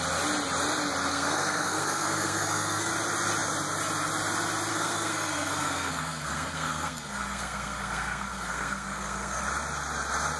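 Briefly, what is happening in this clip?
New Holland 12D wheel loader's diesel engine running while the machine works, its engine speed rising and falling several times.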